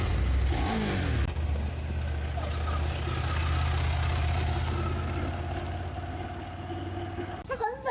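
KTM adventure motorcycle's engine running at low revs as the bike is ridden slowly, a steady low hum that stops shortly before the end. A voice is heard briefly near the start.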